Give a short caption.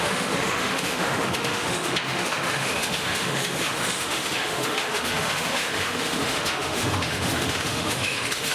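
Double-shaft metal shredder running, its cutter shafts tearing and crushing scrap sheet metal: a dense, continuous crunching and clattering.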